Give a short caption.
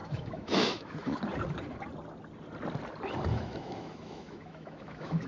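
Small waves lapping against the hull of a drifting fishing boat, with some wind and a few knocks.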